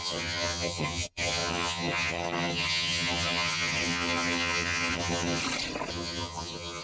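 Water being poured into a car radiator's filler neck and rusty water splashing out of the disconnected bottom hose into a plastic bucket, a light rinse of a rust-clogged radiator. It cuts out for an instant just before a second in, then the splashing is louder.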